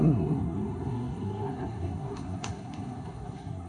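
Low rumble of distant fireworks bursts rolling in from over the sea, fading away, with one brief sharp crack about two-thirds through.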